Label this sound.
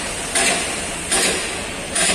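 knocks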